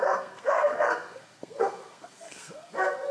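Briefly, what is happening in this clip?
Puppies yipping and barking in play: several short bouts of high-pitched yaps.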